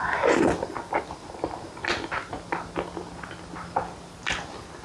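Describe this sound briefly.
Close-miked eating sounds: irregular wet mouth clicks and smacks while chewing and swallowing a thick sweet potato soup with soft avocado, with a few louder bursts now and then.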